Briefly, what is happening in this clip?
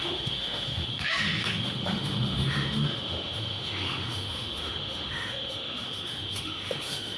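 Crickets chirring in a steady high drone.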